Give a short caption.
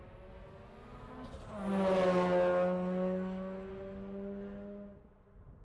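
Rally car passing close at speed on a tarmac stage, its engine held at high revs.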